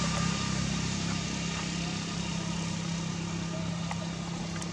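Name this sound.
vehicle engine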